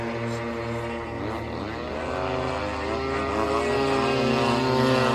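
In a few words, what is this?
model airplane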